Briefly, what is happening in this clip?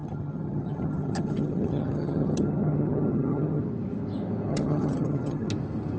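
Scattered small metal clicks of pliers working the spring hose clamps off the hoses on a tandem pump, over a low, steady rumble like nearby vehicle traffic.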